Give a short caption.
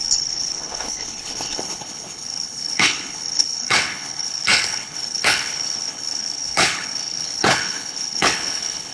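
A blade chopping into bamboo at the base of a stalk.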